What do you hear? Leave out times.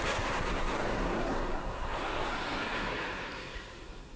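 Sea waves washing in on a pebble beach, with wind.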